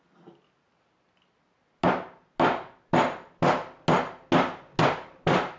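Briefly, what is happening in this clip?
Hammer striking a steel rivet setter to set copper rivets in leather on a small anvil.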